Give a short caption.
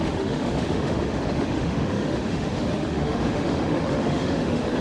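Freight train cars rolling past: a steady rumble and clatter of steel wheels on the rails as covered hoppers, boxcars and tank cars go by.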